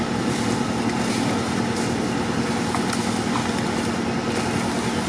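Steady low hum of a distant engine over outdoor background noise, with a faint click about three seconds in.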